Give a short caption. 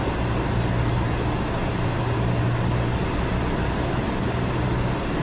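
Steady background rumble and hiss.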